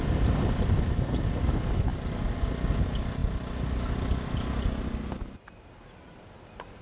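Heavy wind buffeting the camera's microphone while it moves across a bridge, a loud low rumble. It cuts off sharply about five and a half seconds in, leaving a much quieter steady rush of river water.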